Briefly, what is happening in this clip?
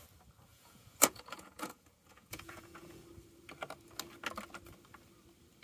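Folding aluminium camp table being unfolded and set up: its metal legs and frame squeak, click and clack into place.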